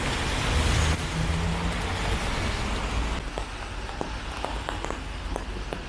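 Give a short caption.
Steady rain noise.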